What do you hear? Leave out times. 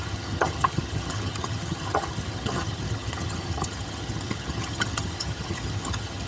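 Wood campfire crackling.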